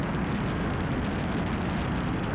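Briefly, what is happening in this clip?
Electric HPD20 motor turning the pusher propeller of a motorised hang glider trike in flight. It makes a steady low rush with a thin high whine.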